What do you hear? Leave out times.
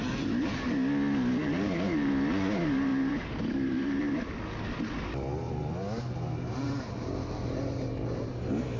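Enduro dirt bike engine revving up and down as the bike is ridden.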